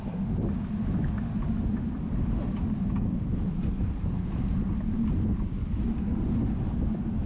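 An engine running steadily with an even low drone.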